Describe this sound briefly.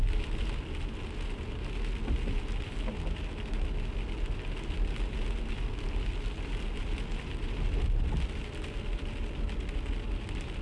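Steady low rumble of a car driving on a wet road, heard from inside the cabin, with rain falling on the car. Three deep, brief thumps stand out.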